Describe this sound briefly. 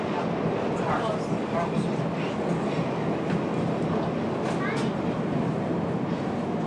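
Chicago L rapid transit train running on the elevated Loop tracks, its wheels clattering over rail joints and switches.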